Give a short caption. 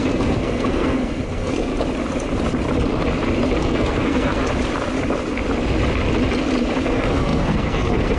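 Mountain bike riding down a dry dirt singletrack: wind buffeting the camera microphone over the steady rumble of knobby tyres rolling on dirt.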